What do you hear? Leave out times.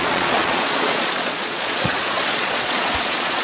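Rushing water of a rain-swollen river running fast over rocks, a steady dense hiss.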